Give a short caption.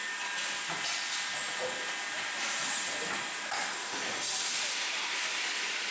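Metal-forming press working aluminum pot blanks in a factory hall: a steady machine hiss with a faint hum, broken by three short, loud hissing bursts and a few sharp metallic clacks, the sharpest just after the first burst.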